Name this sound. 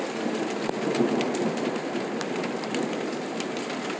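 rain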